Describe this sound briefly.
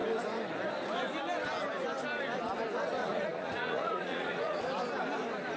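A large crowd talking at once: a dense, steady babble of many overlapping voices.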